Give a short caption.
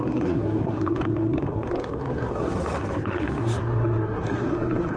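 Electric bike motor whining as the bike rolls along a paved path, its pitch rising slowly as it picks up speed.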